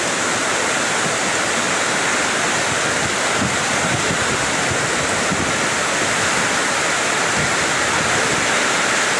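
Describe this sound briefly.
Cold lahar, a volcanic mudflow of water, ash and debris, rushing down a river channel: a loud, steady torrent noise without a break.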